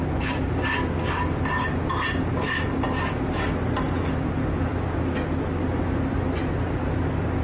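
A metal spoon clinking and scraping against a pan while a mixture is spooned out over pineapple in a cake pan. There are about two or three clinks a second, each with a light ring, and they stop about halfway through.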